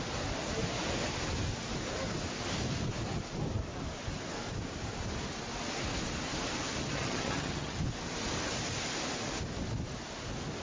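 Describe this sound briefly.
Wind buffeting the microphone over a steady rush of sea water.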